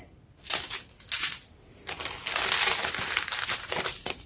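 Clear plastic bead packets for a diamond painting kit crinkling faintly as they are handled: two short rustles in the first second and a half, then a longer stretch of crinkling in the second half.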